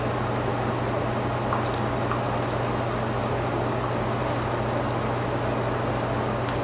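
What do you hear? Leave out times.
Pop Rocks candy crackling in an open mouth: a faint, steady, rain-like patter of tiny pops.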